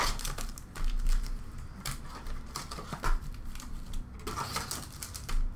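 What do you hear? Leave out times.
Foil-wrapped hockey card packs from a cardboard blaster box being handled and opened: irregular crinkling and rustling of the wrappers, with tearing as a pack is ripped open.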